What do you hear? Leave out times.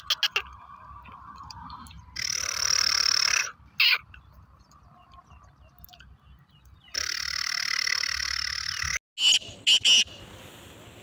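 Male black francolin calling.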